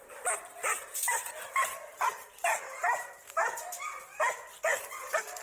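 A dog barking steadily and repeatedly, about two barks a second.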